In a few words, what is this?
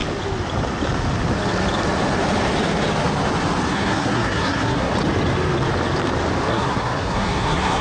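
locomotive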